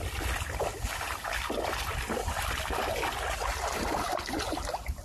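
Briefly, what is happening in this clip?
A hooked Israeli carp thrashing at the surface on a pole-fishing line, splashing and churning the water in surges.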